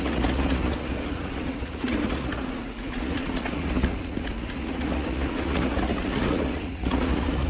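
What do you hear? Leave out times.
Mountain bike riding down a dirt and gravel trail: continuous tyre rumble over the ground, with frequent small knocks and rattles from the bike as it rides over rough ground.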